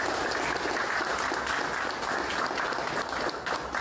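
Audience applause: many people clapping at once.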